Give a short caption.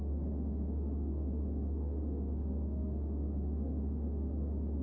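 Steady cabin noise of an Airbus A320-216 in flight, heard from a window seat by the wing: engine and airflow rushing over a strong, constant low hum.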